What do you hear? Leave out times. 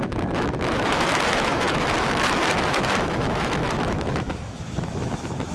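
Jet engines of a Boeing 737-700 on landing approach passing low overhead.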